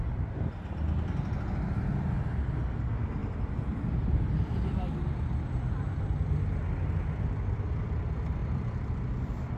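Steady road traffic noise, with a bus's engine running among the passing vehicles.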